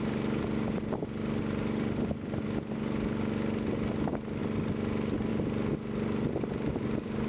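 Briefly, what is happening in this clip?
Small river boat's engine running steadily at one even speed, a constant droning hum with no change in pitch.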